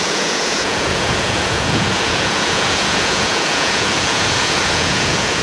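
Ocean surf breaking and washing toward shore as a steady roar, with wind rumbling on the microphone; the low wind rumble picks up about a second in.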